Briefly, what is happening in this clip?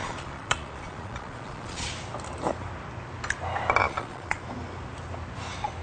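Close-up eating sounds: a spoon and chopsticks clinking against a small bowl.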